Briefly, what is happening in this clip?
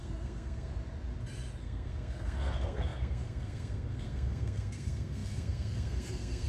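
Loaded coal hopper cars of a CSX freight train rolling past close by.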